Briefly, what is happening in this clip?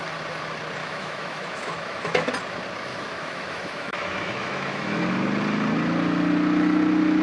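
Pickup truck engine running at full throttle pulling a weight-transfer sled.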